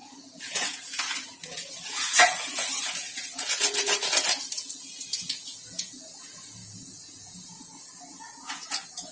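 Whole spices (bay leaf, cinnamon stick, cumin seeds) dropped into hot ghee in an aluminium pot, sizzling and crackling as they fry. The crackle is densest over the first half, settling to a steady sizzle with a few sharp pops near the end.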